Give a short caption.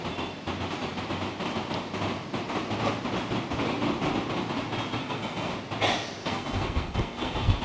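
Steady low background noise in the church, with a few soft knocks and a clink or two of the altar vessels as the chalice is purified after communion.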